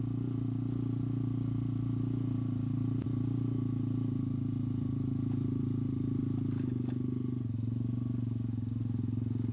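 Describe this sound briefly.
Motorcycle engine running as the bike rides along a rough, muddy dirt road.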